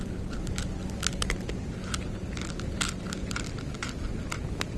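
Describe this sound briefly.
A cat crunching dry kibble: faint, irregular crisp crunches as it chews mouthful after mouthful.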